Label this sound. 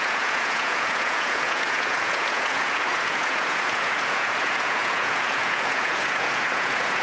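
applause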